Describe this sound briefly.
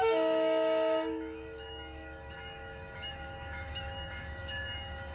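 Metro-North diesel push-pull train sounding its horn in the grade-crossing pattern of long, long, short, long as it approaches, over a steady low rumble. Grade-crossing warning bells ring steadily throughout.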